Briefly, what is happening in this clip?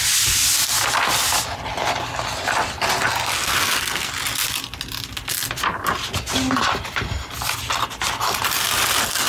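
Protective release paper being peeled off the glue-coated diamond painting canvas.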